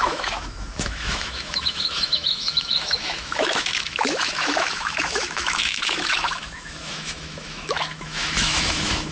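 Irregular water splashes and sloshing from a hooked smallmouth bass being fought in shallow river water, over a low rumble.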